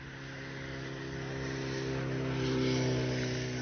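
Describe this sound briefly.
Airbus A321-211's twin CFM56 turbofan engines at takeoff thrust: a droning hum made of several steady tones.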